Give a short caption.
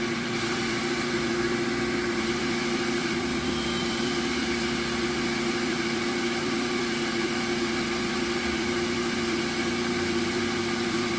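Automatic irrigation disc filter station running under water pressure: a steady machine hum with several held tones over a rush of flowing water. The sound stays the same while one of its two disc filters backflushes, its discs spinning loose.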